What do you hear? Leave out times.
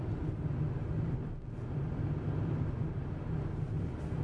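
Steady rumble of a car driving along a paved country road, with engine and tyre noise heard from inside the cabin.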